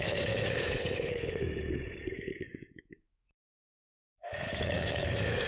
Monster Moan Groan Growl 2
beast, beasts, creature, creatures, creepy, dnd, dragon, dragons, dungeons, dungeonsanddragons, fantasy, growl, growls, horror, monster, noises, podcast, processed, rpg, scary, scifi